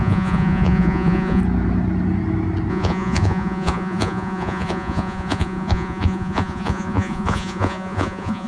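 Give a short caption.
A motor vehicle going by on the street.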